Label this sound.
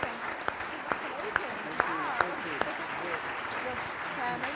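applause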